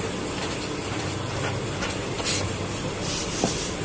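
Marker pen writing on a whiteboard: faint scratching strokes, with a brief louder stroke about two and a half seconds in and a longer one shortly after three seconds.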